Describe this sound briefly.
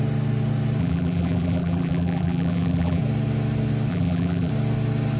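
Passenger speedboat's engines running steadily at cruising speed, heard from inside the enclosed cabin as a constant low drone with a rushing hiss over it.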